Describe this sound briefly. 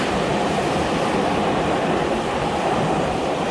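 Tokyu 5050 series 4000-subseries ten-car train running through an underground subway station without stopping.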